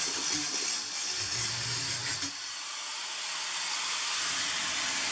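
Handheld corded power tool running continuously as it cuts into the log wall through the vent opening, a steady hissing, grinding noise.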